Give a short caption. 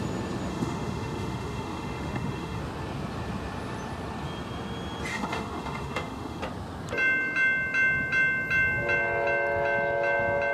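Amtrak passenger train sounding its horn in several long and short blasts for the grade crossing, the last blast dropping in pitch as the locomotive goes by, while the crossing-signal bell rings rapidly.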